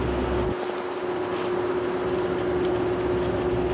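A steady machine hum holding one constant tone over a noisy hiss, with a few faint clicks. The low rumble under it drops away about three-quarters of a second in and comes back near the end.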